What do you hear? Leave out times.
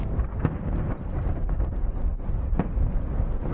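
Fireworks display: many shells bursting in quick succession, a continuous low rumble of bangs with sharp cracks throughout.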